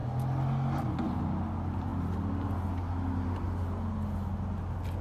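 Car engine running at idle, a steady deep drone; its pitch sits a little higher for the first second, then settles lower.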